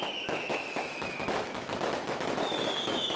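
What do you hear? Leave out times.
New Year fireworks going off: continuous rapid crackling and popping, with three long whistles falling in pitch.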